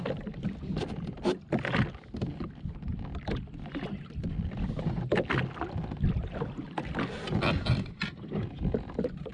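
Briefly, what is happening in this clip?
Water slapping against a Sea-Doo jetski's hull.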